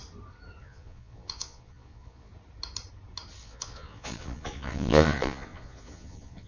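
Scattered single clicks of a laptop's trackpad button and keys as a pointer is worked through a menu, with one louder rushing or rustling sound lasting about a second a little past halfway.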